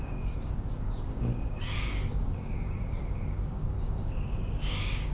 Emerald Dove Dr, Santa Clarita, CA, USA - Sunday Soundscape
This morning I captured a whole slew of Sunday morning sounds including many hummingbirds, a neighbor and his dog, cars, planes, helicopters.